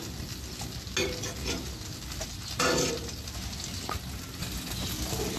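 Tomatoes and chile sizzling faintly in oil in a frying pan while a spoon scoops them out, with two sharp spoon knocks, about half a second in and near the middle.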